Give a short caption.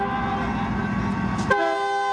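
Freight locomotive's multi-note air horn sounding four blasts, long and short, as the train approaches a street grade crossing: the crossing warning. A low rumble of the moving train runs under the horn.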